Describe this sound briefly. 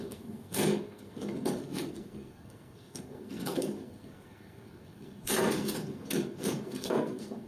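Miniature circuit breakers being snapped onto a steel DIN rail one after another.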